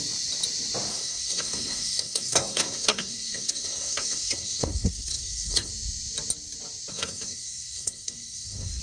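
A steady high-pitched insect chorus, with scattered sharp metallic clicks of a spanner working the hydraulic hose fitting on a crawler loader's tank.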